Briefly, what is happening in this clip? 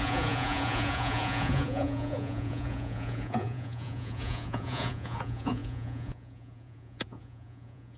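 A pan of spicy braised chicken simmering and bubbling on an induction hob, with a wooden spatula stirring through it, over a steady hum.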